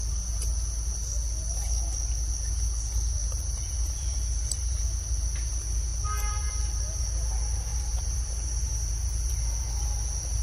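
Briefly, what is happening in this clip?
Outdoor ambience.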